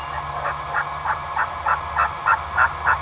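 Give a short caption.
Turkey yelping.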